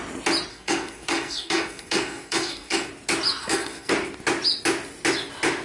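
Steady rhythmic knocking, about two and a half knocks a second, each a sharp hit with a short ringing tail, as from hammering or chopping. A few faint bird chirps sound between the knocks.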